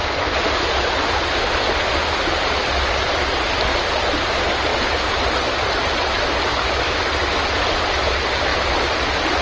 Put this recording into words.
The sound of water streams, Birds singing